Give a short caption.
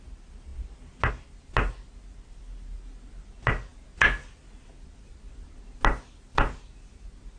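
Tok sen massage: a wooden mallet striking a wooden peg held against the upper back, giving sharp wooden knocks in pairs.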